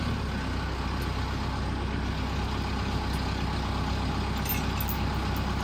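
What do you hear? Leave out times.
Diesel tractor engine idling steadily.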